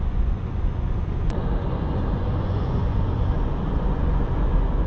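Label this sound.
car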